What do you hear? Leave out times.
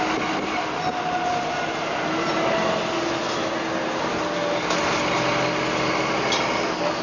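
Alexander Dennis Enviro400 double-decker bus heard from inside the lower deck while under way: engine and transmission running with a steady rumble and a whine that slowly falls in pitch.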